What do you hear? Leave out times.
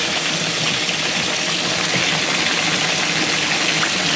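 Pork pieces deep-frying in a pan of bubbling oil.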